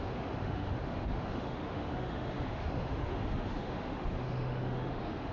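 City street ambience picked up by a body-worn action camera's microphone while walking: a steady low rumble of background noise, with a low hum that comes and goes and a few soft knocks.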